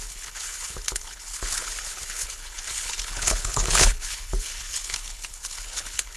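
Dry, dead corn leaves and stalks rustling and crackling as a person pushes between the rows, with many sharp crinkling snaps and the loudest crunch about four seconds in.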